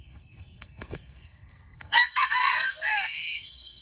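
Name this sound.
rooster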